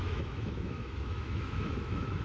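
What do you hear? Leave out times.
Jet engines on the airfield.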